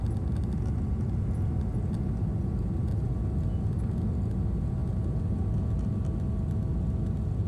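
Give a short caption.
Cabin noise of a Boeing 777-300ER taking off, heard from a window seat: its GE90 engines at takeoff thrust give a loud, steady rumble with a steady whine on top as the aircraft rolls down the runway, lifts off and climbs.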